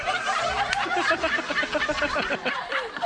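People laughing in a long run of short, quick bursts.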